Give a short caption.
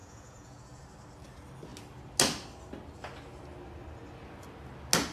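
Wooden mallet striking a chisel to chop out the waste between saw cuts in a wooden board's groove.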